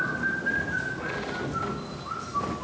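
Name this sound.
whistling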